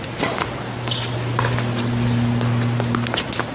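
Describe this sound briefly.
Tennis ball play on a hard court: a series of sharp pops from the racket striking the ball and the ball bouncing, irregularly spaced, with scuffs of shoes. A steady low hum runs underneath.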